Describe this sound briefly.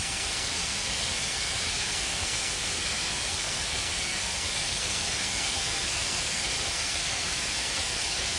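A steady, even wash of hiss-like noise with faint held tones underneath, unchanging throughout: a noise passage in a screamo/post-rock album recording.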